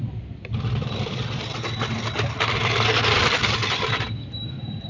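Toy RC monster truck's electric motor and gears whirring as its tyres crunch over gravel, loudest a few seconds in as it passes close. After about four and a half seconds the driving sound fades and a few light chime tones ring over a steady high tone.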